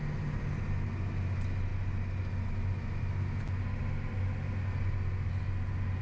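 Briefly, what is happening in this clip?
John Deere tractor's diesel engine droning steadily, heard from inside the cab while it pulls a disc harrow.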